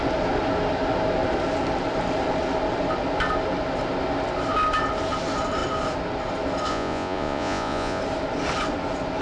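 Drain inspection camera being fed down a roof drain stack: a steady rumbling rattle with scattered light clinks as the camera head and push cable knock against the inside of the pipe.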